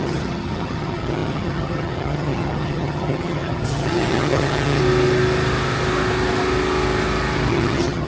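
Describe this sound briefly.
City street traffic.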